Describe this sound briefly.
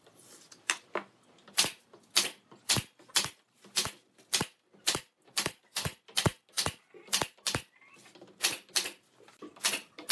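Nail gun firing nails into pallet-wood slats.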